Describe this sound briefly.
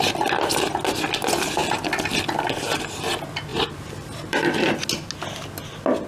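Chopped raw carrot pieces tumbling from a plastic bowl into a stainless steel mixer-grinder jar: an irregular run of light knocks and clatters against the metal.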